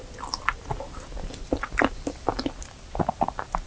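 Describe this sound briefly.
Close-miked mouth sounds of eating Godiva dark chocolate cake: chewing, with many sharp wet clicks and smacks.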